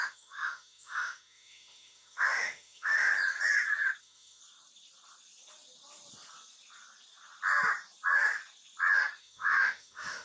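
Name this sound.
bird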